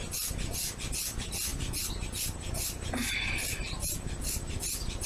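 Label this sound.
scissors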